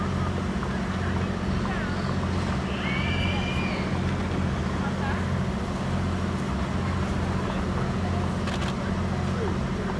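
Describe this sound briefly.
A steady low engine-like hum runs throughout, under the indistinct chatter of a crowd of voices.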